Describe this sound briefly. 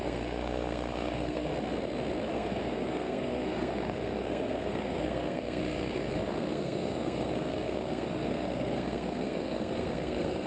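Paramotor engine and propeller running loud and steady behind the pilot in flight.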